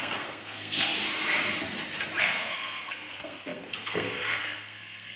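JM800 automatic lug crimping and ferrule marking machine running: a steady low hum from its vibrating bowl feeders, with short air hisses about every one and a half seconds and a few sharp clicks and clunks from the crimping and cable-handling stations.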